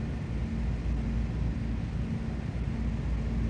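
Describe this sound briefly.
Steady low rumble with a faint hum that pulses evenly on and off.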